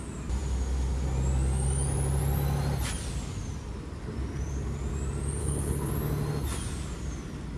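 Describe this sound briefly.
Turbocharged Detroit Diesel truck engine under heavy throttle.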